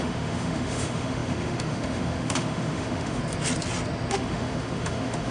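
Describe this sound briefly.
Scattered small clicks, taps and short scrapes of a pocket-knife blade and fingers working on a laptop's display back cover, lifting cables and tape from it, at irregular moments over a steady low hum.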